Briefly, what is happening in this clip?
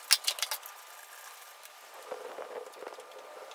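Wrench on the oil drain plug of a Toyota 2JZ-GE engine's oil pan: scattered metallic clicks.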